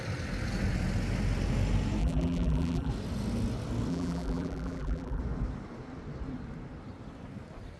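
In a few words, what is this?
vehicle engine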